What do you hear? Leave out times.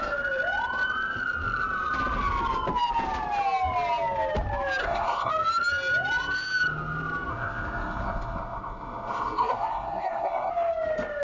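Two police car sirens wailing out of step.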